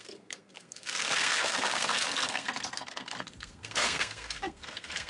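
Plastic freezer bag of frozen whole strawberries crinkling as it is handled and tipped, with the hard frozen berries knocking and clattering. The densest crinkling runs from about a second in to past the middle, followed by scattered clicks.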